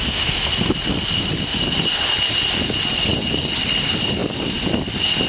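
Twin RD-33 turbofan engines of a MiG-29 SMP fighter on its landing rollout: a steady high whine over a continuous low rumble.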